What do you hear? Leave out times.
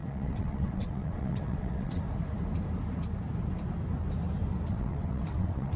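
Two Union Pacific diesel road-switcher locomotives running as they roll slowly past, their engines giving a steady low rumble, with many short sharp clicks throughout.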